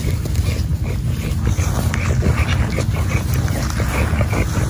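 American Bully dogs in long grass, making short breathy noises over a steady low rumble.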